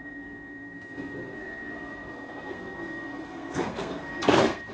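Commuter train's sliding passenger door closing: a steady high warning tone sounds while the door runs shut, ending in two loud bangs as it closes, the second the loudest, about four seconds in.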